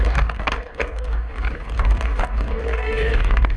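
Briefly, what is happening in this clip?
Cyclocross bike ridden over a bumpy grass course, heard from a handlebar-mounted camera: the bike rattles and clatters over the ground.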